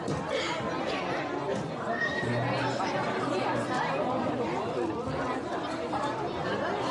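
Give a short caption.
Chatter of many children and adults talking over one another at once, with no single voice clear, in a large room.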